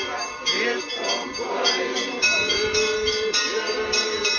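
Orthodox church bells ringing, several bells struck in quick succession so their ringing overlaps, with people's voices underneath.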